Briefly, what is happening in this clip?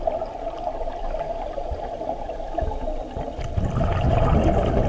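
A scuba diver breathing through a regulator underwater.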